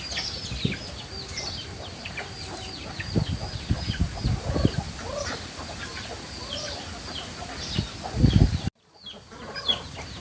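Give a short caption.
A flock of chickens clucking.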